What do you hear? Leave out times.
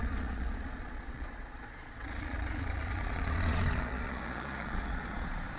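Massey Ferguson 241 DI tractor's three-cylinder diesel engine running steadily while working under the weight of a full rear loader bucket.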